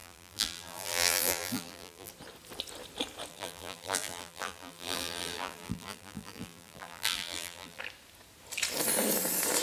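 Close-up eating by hand: fingers mixing and scooping rice soaked in pork curry gravy on a plate, with chewing and many small wet clicks. A mouthful of rice is pushed into the mouth near the end, and this is the loudest part.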